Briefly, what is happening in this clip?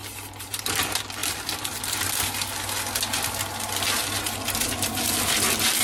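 Clear plastic packaging of a cross-stitch kit crinkling.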